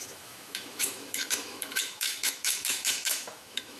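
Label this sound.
ferro rod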